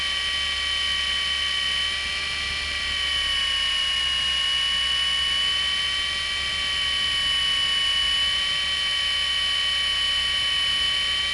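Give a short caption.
Electric motor and rotor of a Litehawk Aero radio-controlled helicopter in flight: a loud, steady, high-pitched whine.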